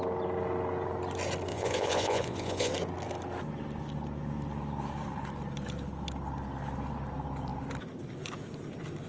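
A motor hums steadily, shifting to a lower, different pitch about three and a half seconds in and cutting off about seven and a half seconds in. A brief burst of rattling and scraping, the loudest sound, comes about one and a half seconds in.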